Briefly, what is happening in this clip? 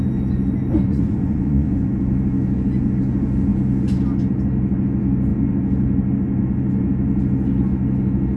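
Underfloor diesel engine of a Northern class 158 DMU idling steadily.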